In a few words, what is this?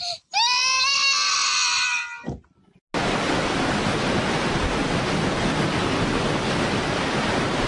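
storm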